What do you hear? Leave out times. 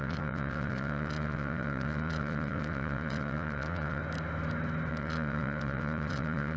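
Cessna 152's four-cylinder Lycoming O-235 engine and propeller droning steadily from inside the cabin during takeoff and the first climb, with no change in pitch.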